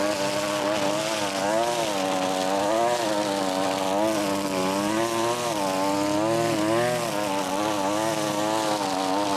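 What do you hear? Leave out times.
Gas string trimmer running hard while cutting tall grass.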